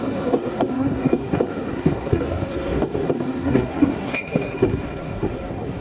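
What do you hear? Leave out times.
A train of new Tobu 500 series Revaty cars hauled by a Chichibu Railway Deki electric locomotive, rolling past with its wheels clicking rapidly over the rail joints and a faint squeal.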